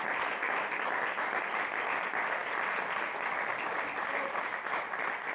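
Audience applauding: dense, steady clapping that keeps up without a break.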